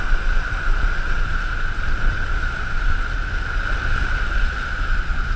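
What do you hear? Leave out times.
Sport-fishing boat running at sea: a steady hum and low rumble over the rush of the wake, with wind buffeting the microphone.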